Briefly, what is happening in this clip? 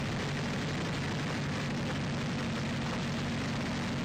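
The Napier-Bentley's 24-litre W12 Napier Lion aero engine running, very loud and steady through its short exhaust stacks.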